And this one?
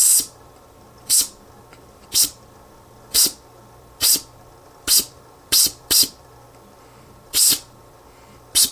Sound effects > Human sounds and actions
AIRHiss-Blue Snowball Microphone, CU Short, Imitation, Comical Nicholas Judy TDC
Air - short hisses, Human imitation. Comical.
short, imitation